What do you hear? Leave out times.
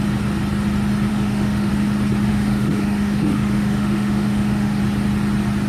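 Steady low mechanical hum of a running motor or appliance, holding one pitch throughout.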